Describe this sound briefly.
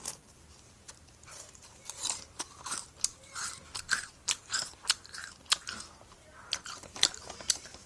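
Someone biting and chewing Honey Butter Chip potato chips.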